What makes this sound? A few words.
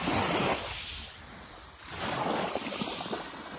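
waves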